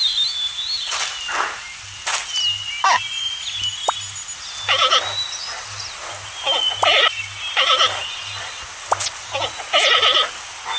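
A run of short bleating animal calls, about a dozen, with thin high chirps between them.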